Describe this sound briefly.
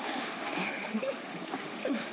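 Steady rush of a muddy, rain-swollen river, with splashing and sloshing from people wading and swimming through it with a net. The splashes come and go.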